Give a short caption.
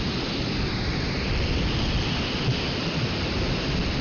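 Waterfall pouring down rocky cascades close by: a loud, steady rush of falling water, with wind rumbling on the microphone.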